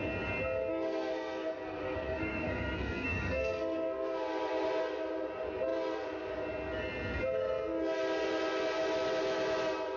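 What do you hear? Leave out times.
Air horn of an Amtrak GE P42 diesel locomotive sounding a long series of blasts with short breaks between them. The passenger train rumbles and clatters past at street level.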